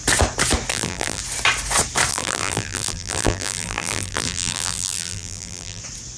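Tarot deck being shuffled and handled: a quick run of sharp card clicks and slaps for about five seconds, then quieter as a card is laid on the table.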